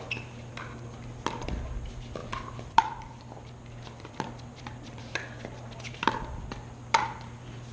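Pickleball paddles striking a plastic ball during a doubles rally, with the ball bouncing on the hard court: a run of sharp pops about one a second, the loudest about two and a half seconds in, over a steady low hum.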